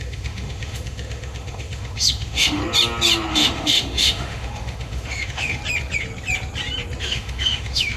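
Birds calling: a quick run of sharp squawks, about four a second, partway in, overlapped by a lower drawn-out animal call. Softer high chirps follow near the end.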